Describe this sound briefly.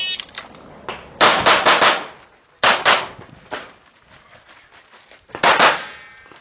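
Handgun shots, about twenty in all, fired singly, in pairs and in quick strings of three or four.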